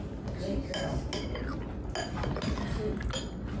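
A metal spoon clinking against a stainless steel food jar, about five separate light clinks.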